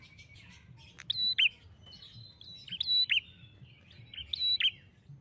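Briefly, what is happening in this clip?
A caged prenjak, a small rufous-capped songbird, calling over and over.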